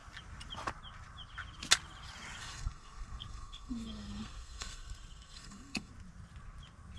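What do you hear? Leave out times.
Matches struck against a matchbox to light a cooking fire.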